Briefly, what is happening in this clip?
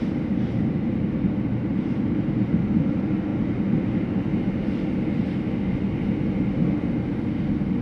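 Class 378 Electrostar electric multiple unit pulling away, heard from inside the carriage.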